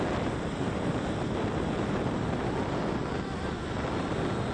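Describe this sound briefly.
Wind rushing over a Volantex Ranger 757-3 RC plane in flight, picked up by its onboard camera, with its brushless outrunner motor and propeller running.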